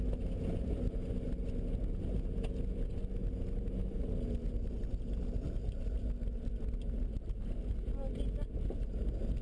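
Steady low rumble of a Nissan Patrol GR Y61 4x4 heard from inside the cabin as it drives slowly over a rough gravel and dirt track: engine drone mixed with tyre and suspension noise from the stony surface.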